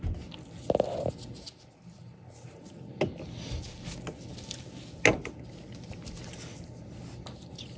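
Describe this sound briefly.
A few scattered light clicks and knocks over quiet room tone.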